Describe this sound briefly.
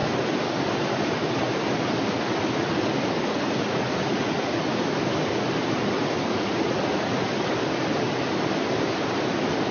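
Rushing water of a small stream cascading over rocks.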